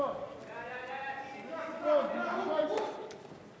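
Shouting voices in a fight arena, drawn out and high, with a sharp smack about two seconds in and a lighter one a second later as strikes land in a clinch against the cage.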